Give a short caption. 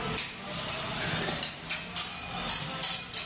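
Metal spatulas clacking and scraping against a steel teppanyaki griddle as rice is chopped and turned, many quick irregular knocks, with food sizzling on the hot plate underneath.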